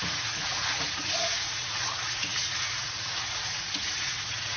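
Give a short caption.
Marinated pounded meat frying in hot oil in a kadai over a high flame, with a steady sizzle, stirred with a steel spoon that scrapes the pan a few times.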